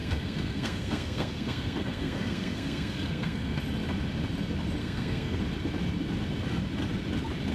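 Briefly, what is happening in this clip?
Freight train of steel coal hopper cars rolling past close by: a steady rumble of wheels on rail, with clickety-clack as the wheels cross the rail joints.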